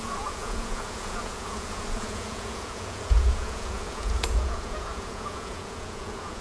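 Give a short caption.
Honeybee colony buzzing steadily from an open hive box full of bees.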